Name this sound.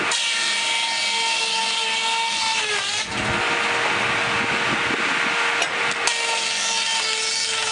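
circular saw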